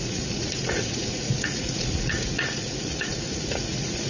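Diced onion and shallot sizzling in hot oil in an electric multi-cooker's non-stick pot, with minced garlic going in: a steady hiss broken by scattered sharp pops and crackles.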